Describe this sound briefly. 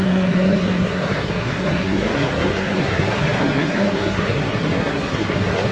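Jeep driving along an off-road trail, its engine running steadily under a haze of drivetrain and trail noise.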